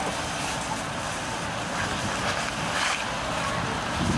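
A capybara feeding on leafy branches: leaves rustling and crackling, with a few sharper crunches, the loudest about two and a half seconds in, over a steady outdoor hiss.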